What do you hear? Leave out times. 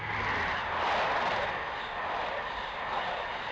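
High Speed Train (InterCity 125) passing non-stop at speed.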